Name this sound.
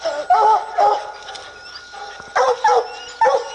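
hounds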